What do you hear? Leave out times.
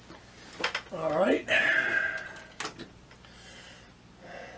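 Small clicks and rattles of a clip-lead antenna wire being handled and fastened to a tube signal tracer's terminals.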